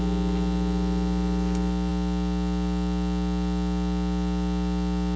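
A steady low electrical hum with a few faint steady tones above it; one of the higher tones stops about one and a half seconds in.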